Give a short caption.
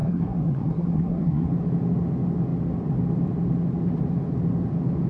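Steady cabin noise inside an Airbus A340-300 in flight: the drone of its four CFM56 turbofan engines and the rush of air past the fuselage, with a strong, even low hum.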